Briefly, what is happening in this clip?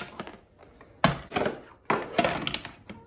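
Toiletry bottles, toothpaste tubes and small plastic storage bins being picked up and set down on glass cabinet shelves: an irregular run of light knocks, clatters and rattles.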